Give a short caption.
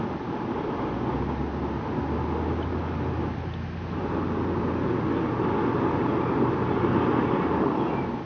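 Breaded pieces sizzling in hot peanut oil in a skillet on a propane burner.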